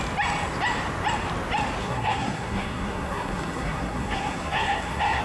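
A dog barking repeatedly, about two barks a second, pausing for about a second and a half in the middle before starting again, over a steady low rumble.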